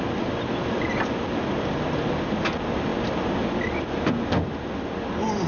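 Steady rushing wind noise on the microphone, broken by several sharp knocks, the loudest just before the end.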